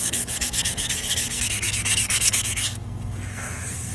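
Hand wet sanding a 3D-printed ABS plastic part with 600-grit sandpaper: quick, even back-and-forth rubbing strokes that ease off to a fainter rub about three seconds in.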